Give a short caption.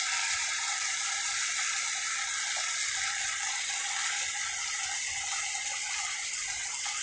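Onion-tomato masala with spices sizzling gently in oil in a non-stick kadai, frying (bhuna) for a minute: a faint, steady hiss.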